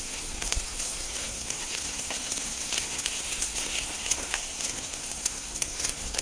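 Bicycle tyres rolling over a gravel path, a steady crackling crunch of many small clicks over a low rumble.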